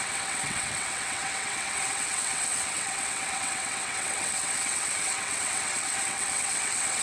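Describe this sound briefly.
Engine-driven sawmill saw cutting a coconut-wood log.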